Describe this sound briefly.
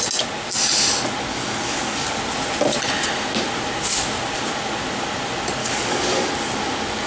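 Cotton fabric being cut along a ruler on a cutting mat.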